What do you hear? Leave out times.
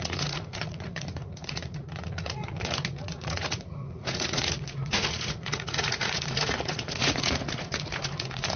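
Clear plastic bags holding plastic model-kit parts runners crinkling and crackling as they are handled, with small clicks of the plastic parts.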